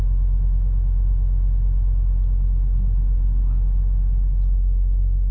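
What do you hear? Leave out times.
Steady low drone of a semi-truck's diesel engine and tyres, heard inside the cab as it rolls along in slow traffic.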